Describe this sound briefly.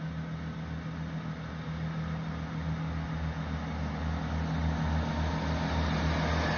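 Networker Turbo diesel multiple unit passing through the station. Its diesel engines give a steady low hum that grows louder as it nears.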